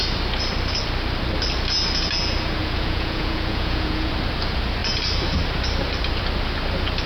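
French bulldog puppy lapping water from a bowl: faint, quick clicks and splashes in short irregular bursts, with pauses between them.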